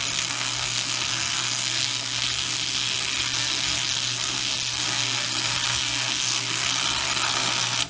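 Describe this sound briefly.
AC TIG welding arc on aluminium buzzing steadily.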